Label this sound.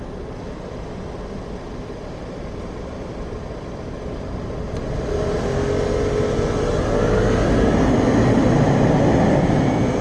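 scooter engine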